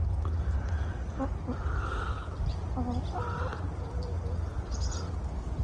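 Backyard hens giving a few faint, short clucks about two to three and a half seconds in, over a low steady rumble.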